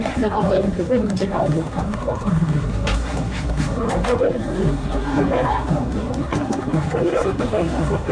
berlin, werbellinstraße: flohmarkt, imbiss - the city, the country & me: flea market, snack stall
woman putting bottles in the fridge, venders and visitors of the flea market
the city, the country & me: april 17, 2011
Berlin, Germany, 17 April